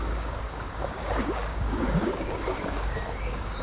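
Trout river water flowing and rippling steadily, with a couple of brief swishes about halfway through.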